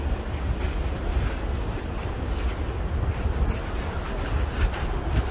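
Footsteps on an icy, snow-edged paved trail, an irregular run of short sharp steps starting about half a second in, over a steady low rumble.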